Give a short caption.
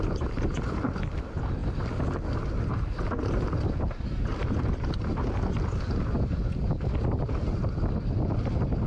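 Downhill mountain bike ride heard from the rider's camera: steady wind buffeting the microphone over the rumble of knobby tyres on a rough dirt trail, with frequent knocks and rattles from the bike over roots and rocks.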